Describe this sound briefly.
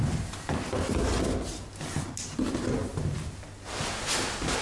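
Footsteps and light knocks on a bare floor.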